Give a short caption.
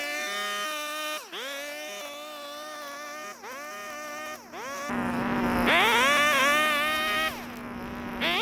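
Gas string trimmer's two-stroke engine running hard while cutting trail brush, its pitch repeatedly dropping and climbing back as the line bites into the growth.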